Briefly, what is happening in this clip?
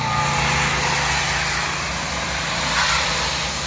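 Honda-powered pressure washer's small gasoline engine running steadily, just cold-started on the first pull.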